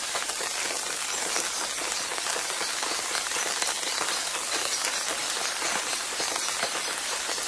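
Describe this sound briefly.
Steady rain sound: an even hiss of falling rain with a fine patter of drops, unchanging throughout.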